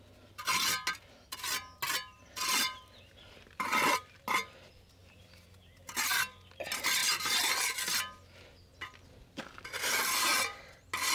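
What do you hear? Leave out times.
Steel mason's trowel working mortar.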